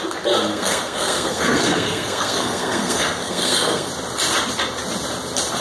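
Paper worksheets being handed out: rustling with scattered light clicks and knocks, and faint low voices in the room.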